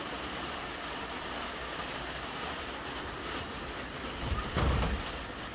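Rain falling steadily on a small greenhouse, an even hiss with no rhythm. A short low thump about five seconds in.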